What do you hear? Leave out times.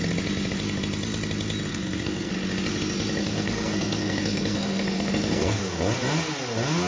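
Stihl 020 two-stroke chainsaw engine test-run after starting.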